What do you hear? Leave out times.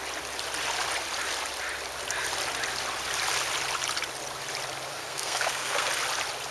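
Shoreline ambience: a steady rushing wash of water on the shore, with a few short bird calls.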